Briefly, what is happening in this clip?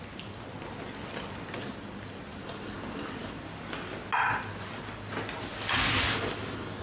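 A person quietly chewing a bite of baked puff pastry. The chewing is faint throughout.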